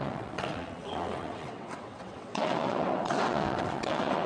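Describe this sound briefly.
Padel ball hits during a rally: racket strokes and the ball bouncing off the court and glass walls. About five sharp knocks come in an uneven rhythm.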